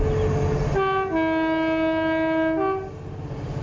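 Class 66 diesel locomotive sounding its two-tone horn for about two seconds: a short high note, a long low note, then a short high note again. The locomotive's two-stroke diesel engine rumbles before and after the horn.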